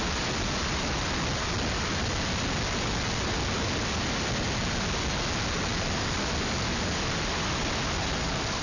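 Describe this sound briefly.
Electric ducted fan of a 70mm Freewing Yak RC jet running in flight, heard from a camera on the tail fin under heavy wind rush over the microphone.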